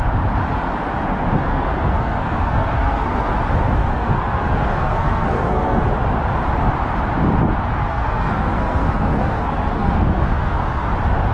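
Steady road traffic: a constant wash of car tyre and engine noise with a low rumble underneath and no single vehicle standing out.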